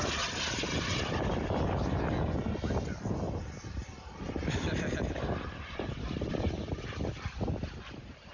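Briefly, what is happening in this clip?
Turbine engine of a BVM BDX radio-controlled sport jet on high-speed passes.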